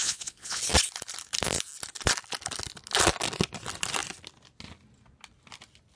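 Trading-card pack's foil wrapper tearing and crinkling as it is opened, for about four and a half seconds; after that only a few light clicks of cards being handled.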